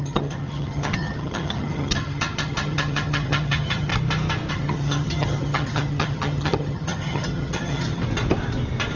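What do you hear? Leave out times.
Butcher's cleaver chopping mutton on a round wooden chopping block: many quick, sharp chops one after another, over a steady low rumble.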